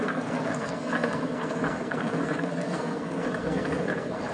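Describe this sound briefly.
Steady outdoor background sound along a busy footpath, with people's voices heard indistinctly.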